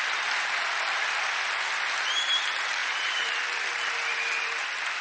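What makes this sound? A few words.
audience applause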